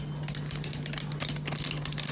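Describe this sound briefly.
A teaspoon of salt is tipped from a plastic measuring spoon onto raw potato chunks in a pot.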